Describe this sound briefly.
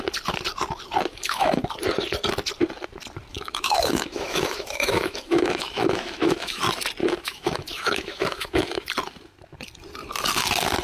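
A person biting and chewing clear ice chunks, crunching continuously.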